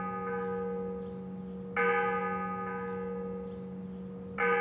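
A church bell rung by rope, its strokes coming about every two and a half seconds: one about one and a half seconds in and another near the end, each ringing on and slowly fading, over the dying ring of a stroke struck just before.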